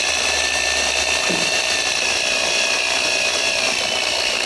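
Small electric motor running with a steady high-pitched whine, its pitch sagging slightly past the middle.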